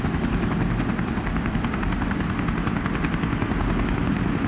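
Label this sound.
helicopter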